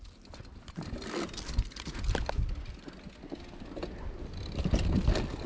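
Trek mountain bike rolling down a dirt single track: tyre noise and bike rattle with several knocks over bumps, about four and a half seconds in, growing louder as it gathers speed.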